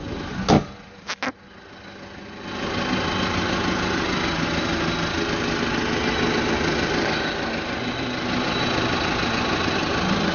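Kia Bongo III truck's engine running steadily at idle, coming up from about three seconds in. In the first second and a half there is a sharp knock and then two quick clicks.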